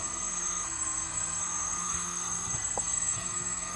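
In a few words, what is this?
RC plane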